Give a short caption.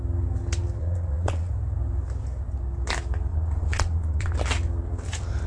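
Footsteps crunching on sandy gravel, with scattered short crunches and scrapes. Under them run a steady low rumble and a faint steady drone.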